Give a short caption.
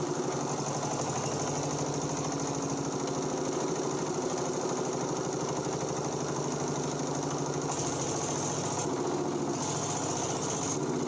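Single-cylinder stationary diesel engine running steadily at a fast even beat, back in running order after a no-start that was traced by checking that fuel reached the injection pump.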